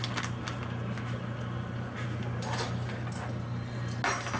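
Plastic zip-top bag crinkling and crackling in short bursts as hands pull it open, over a steady low hum. A single sharp tap comes about four seconds in.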